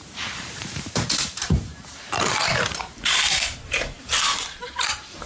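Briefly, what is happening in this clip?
Fishing reel's ratchet clicking in a run of short, irregular bursts as the line is worked with the rod.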